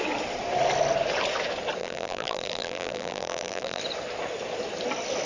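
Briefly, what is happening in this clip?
Waterhole ambience as a herd of African elephants drinks: water sloshing and splashing at the edge, with a few short high chirps and a faint steady hum.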